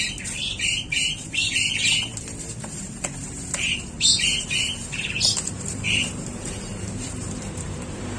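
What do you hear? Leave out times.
Plastic packaging rustling and crinkling as a roll of Kapton tape is unwrapped by hand, with short bird chirps repeating throughout in the background.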